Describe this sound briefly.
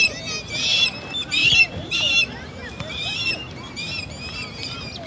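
A flock of birds chattering: many overlapping high chirps and whistles at once.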